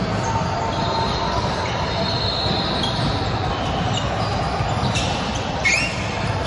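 Sneakers squeaking on a hardwood gym floor over the steady din of a large indoor sports hall, with a sharper rising squeak and a couple of clicks about six seconds in.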